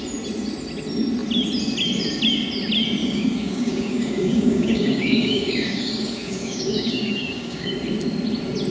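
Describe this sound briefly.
Woodland birdsong: several small birds singing and calling in quick, overlapping phrases over a low, rough background noise.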